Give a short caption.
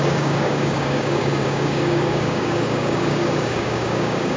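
Steady background hum and hiss, with a low droning tone and no other events: the room's constant machine noise.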